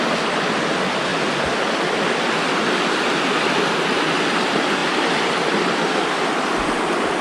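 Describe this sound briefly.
Cimarron River rushing over its rocky bed in fast white-water rapids.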